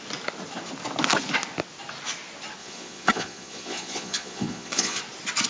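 Five-week-old puppies scuffling and playing: scattered light clicks and scrabbling, with two sharp knocks, the loudest about a second in and another near the middle.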